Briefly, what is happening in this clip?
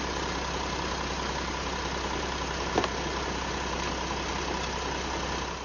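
Car engine idling steadily, heard from under the car while the automatic transmission fluid warms to about 40–45 °C for a level check.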